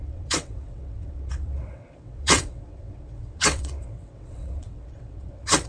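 Ferrocerium rod scraped with a ceramic striker, throwing sparks: four short sharp rasps a second or two apart, with a fainter one between the first two.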